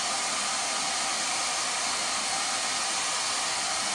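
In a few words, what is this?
hair dryer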